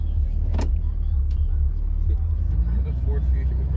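Steady low rumble of a truck's engine and road noise heard from inside the cab as it drives slowly, with a single sharp click about a second in.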